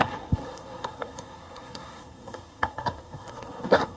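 Scattered light clicks and taps as test-lead plugs are handled and fitted into the input jacks of an OWON XDM1241 bench multimeter and its front-panel buttons are pressed. The louder clicks come near the start, about three seconds in and near the end.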